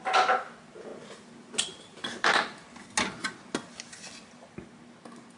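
Sprue cutters snipping thick hard-plastic terrain pieces off their sprue: several scattered sharp clicks with plastic rattling and handling between them, the loudest about two seconds in.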